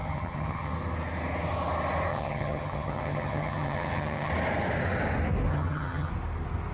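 A vehicle passing on the road. Its noise swells, peaks about five seconds in with a falling pitch, and fades away, over a steady low hum.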